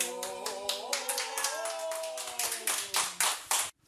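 A small group of voices holds one long sung note while clapping along in time. The claps speed up into quicker applause near the end, and the sound cuts off abruptly.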